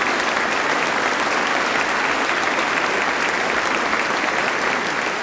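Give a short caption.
Audience applauding in a large hall at the close of an address.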